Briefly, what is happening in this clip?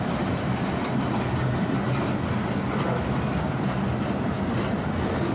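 Freight cars rolling past on steel wheels: a steady rumble of wheels on rail with an occasional sharp click.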